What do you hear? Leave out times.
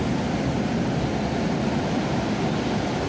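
Ocean surf breaking and rolling up a beach: a steady rush that swells slightly in loudness a couple of times.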